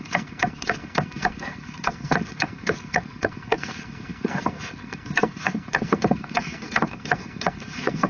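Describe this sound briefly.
Kitchen knife cutting green mango on a wooden chopping board.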